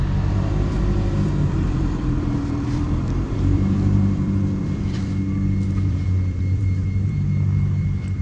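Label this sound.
vehicle engine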